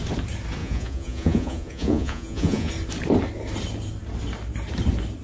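Footsteps on a carpeted floor, soft irregular thuds about every half second, over a steady low hum.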